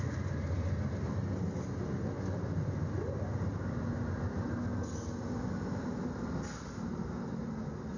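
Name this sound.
passenger train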